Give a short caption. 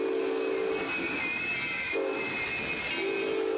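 Steam locomotive whistle blowing two long blasts over the steady hiss of escaping steam, as the engine comes into the station.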